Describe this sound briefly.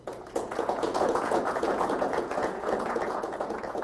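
Audience applauding: a few scattered claps.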